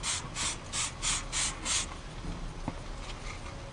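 Trigger spray bottle of plastic cleaner squirted over and over onto a floor liner: a quick run of short hissing sprays, about three a second, that stops about two seconds in.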